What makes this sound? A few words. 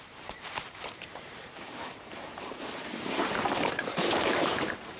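footsteps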